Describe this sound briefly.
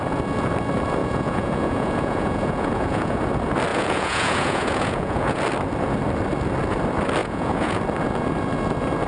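Wind rushing over a camera mounted on a flying model aircraft as it takes off and climbs, over the steady drone of its motor.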